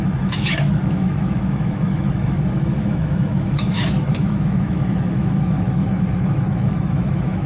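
Two light clinks of a utensil against a metal pan, about half a second in and about three and a half seconds in, over a steady low hum.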